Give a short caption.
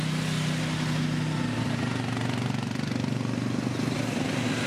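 Engines of a group of ATVs (quad bikes) running as they ride along a dirt track.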